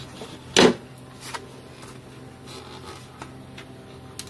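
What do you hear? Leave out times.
A few faint clicks and knocks.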